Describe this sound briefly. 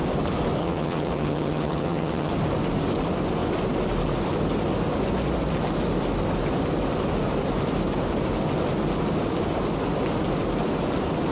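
Steady, even rushing noise with a low rumble beneath it, unchanging throughout.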